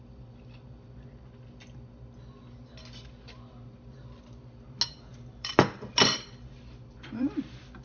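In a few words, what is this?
fork and bowl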